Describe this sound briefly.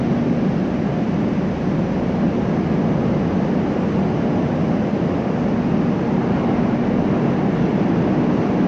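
Moscow Metro trains at an underground station: a steady loud rumble and hum throughout.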